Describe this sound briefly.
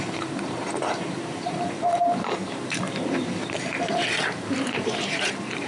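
Close-miked chewing of chicken curry eaten by hand: wet mouth sounds and lip smacks with many irregular small clicks.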